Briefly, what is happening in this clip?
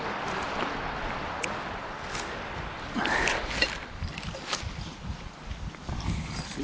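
Wind blowing on a clip-on microphone outdoors: a low rumble under a steady hiss.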